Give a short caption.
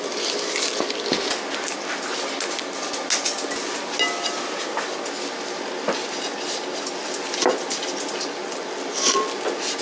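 Kitchen utensils clinking and scraping against a glass bowl and a ceramic mug as batter and frosting are mixed and spread.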